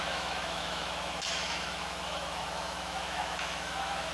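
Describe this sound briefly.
Jai-alai pelota cracking against the fronton walls during a rally.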